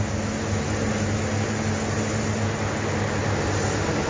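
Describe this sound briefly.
Paint spray booth ventilation fans running: a steady rush of air over a low hum.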